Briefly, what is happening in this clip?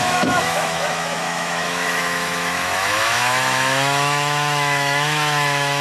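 Two-stroke chainsaw running and cutting wood.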